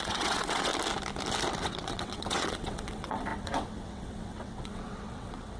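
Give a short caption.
A cardboard Funko Mystery Mini blind box is handled and opened, and the black foil bag inside is crinkled and torn open. The sound comes as bursts of crinkling and tearing with small clicks, and quieter pauses between.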